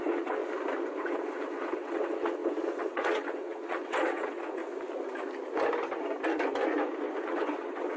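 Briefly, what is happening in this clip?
JCB backhoe loader working its rear bucket, the engine running steadily while broken asphalt chunks clatter and knock under the bucket again and again.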